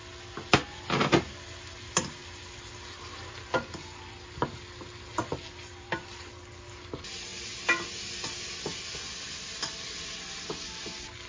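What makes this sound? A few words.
stirring pot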